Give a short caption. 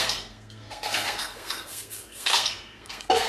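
Cooked snails in their shells being eaten from bowls: shells clattering against the bowls and spoon.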